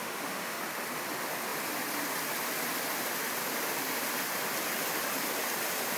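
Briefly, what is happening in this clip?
Mountain river water rushing and splashing down small cascades over granite ledges into rock pools: a steady rush of water that grows gradually louder.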